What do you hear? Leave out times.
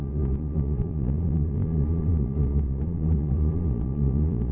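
Airbus A320 cabin noise heard inside the cabin over the wing during the descent: a steady rush of air and engine drone.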